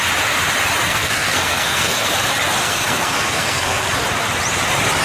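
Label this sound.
ocean waves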